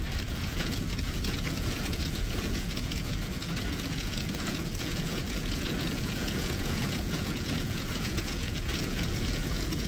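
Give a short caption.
Hail pelting down through tree leaves and onto the ground: a dense, steady roar of countless small impacts.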